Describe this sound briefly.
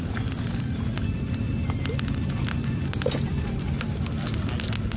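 Hands rubbing salt and butter into a raw whole chicken in a plastic tub: a run of small rubbing, rustling and crackling noises.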